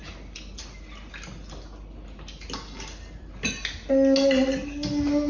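Forks clinking and scraping on dinner plates during a meal, a scatter of light clicks. About four seconds in, a voice starts humming a long, steady note, louder than the cutlery.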